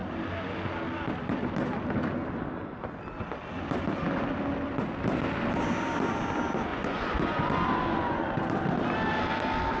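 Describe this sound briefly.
Fireworks exploding in an irregular string of sharp bangs.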